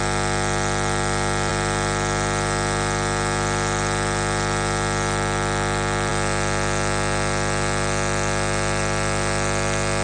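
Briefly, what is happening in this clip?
Steady electrical mains hum and buzz, unchanging in pitch and level.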